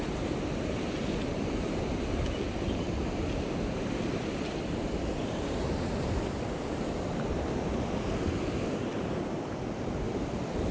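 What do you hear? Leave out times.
Steady rush of river water pouring over rapids, with wind buffeting the microphone.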